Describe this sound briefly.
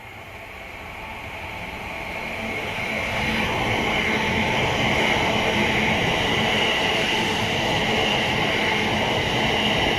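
Greater Anglia Class 720 electric multiple unit approaching and running past along the platform.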